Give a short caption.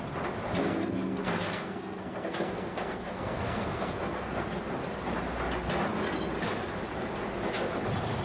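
Log-handling machinery of a wood-processing line running: a chain conveyor carrying logs, with a steady mechanical rumble and clatter and now and then the knock of a log or metal part.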